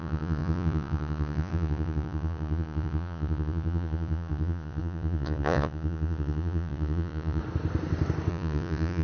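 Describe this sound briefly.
Motorcycle riding in town traffic, its engine and a rough wind rumble on the microphone, with other motorbikes around.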